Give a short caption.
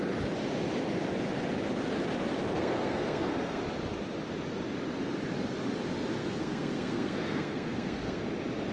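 Steady, unbroken roar of breaking ocean surf, a dense low rumble with no distinct strokes.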